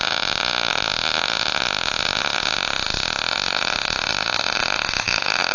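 Wire-feed welder arc running continuously while laying a bead on a steel alternator bracket: a steady, dense crackle and sizzle, broken for a moment just after six seconds.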